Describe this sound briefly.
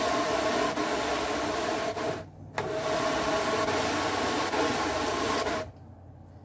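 Electric drum carder running: a steady whirring hum at a fixed pitch as the drum turns.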